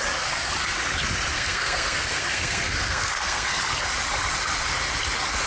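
Koi pond waterfall running with a steady rush of water, with a few faint ticks over it.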